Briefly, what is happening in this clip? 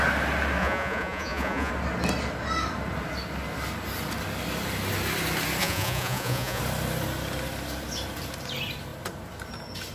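A vehicle passing by.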